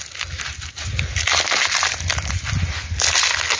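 Handfuls of fine, dry soil crumbled by gloved hands and poured into a cut-down plastic bottle: a gritty rustling with many small, irregular crackles.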